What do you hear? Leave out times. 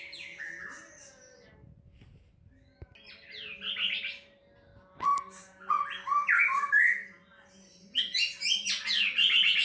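White-rumped shama (murai batu) singing.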